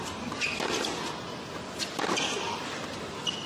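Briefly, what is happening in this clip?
A series of sharp, irregularly spaced knocks, like a ball bouncing and being struck, some with a brief ringing ping, over a steady hiss.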